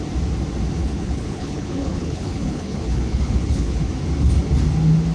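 Hong Kong MTR Light Rail car running along the track, heard from inside the car: a steady low rumble of wheels on rail that grows a little louder near the end.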